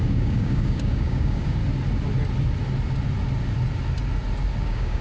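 Steady low road rumble of a car being driven, heard from inside the cabin: engine and tyre noise at a constant pace.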